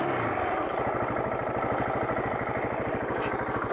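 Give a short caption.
KTM 690 Enduro R's single-cylinder four-stroke engine pulling through soft sand.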